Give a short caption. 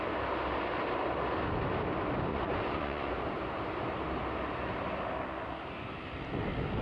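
Turboprop engines of an airBaltic Bombardier Dash 8 Q400 as the airliner rolls past along the runway.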